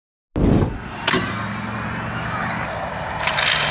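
A car's rear hatch being opened: a sharp latch click about a second in, then a low steady hum with some rustling near the end as the hatch lifts and things in the cargo area are handled.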